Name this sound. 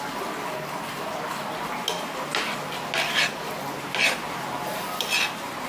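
utensils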